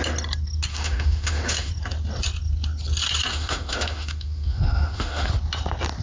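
Barbed wire being twisted and wrapped around itself by gloved hands to splice a fence strand: a run of small metallic clicks, scrapes and rattles, the sharpest cluster about three and a half seconds in. A steady low rumble lies underneath.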